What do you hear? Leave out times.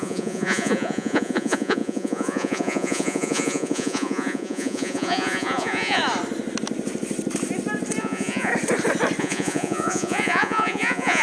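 Indistinct high voices, children's among them, calling and chattering over a steady low drone.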